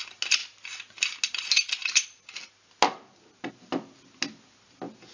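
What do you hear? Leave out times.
Telescope eyepiece being unscrewed by hand.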